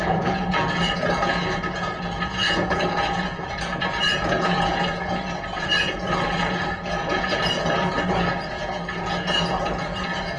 Kaimynai, Lithuania, sound sculpture
metallic wind/sound sulpture not so far from the beach